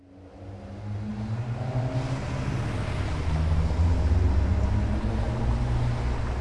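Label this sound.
car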